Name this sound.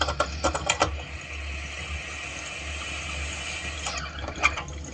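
water pipe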